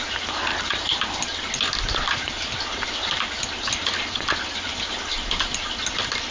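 Irregular clicks of a computer mouse and keyboard keys, a few each second, as shortcut keys are pressed and objects are clicked.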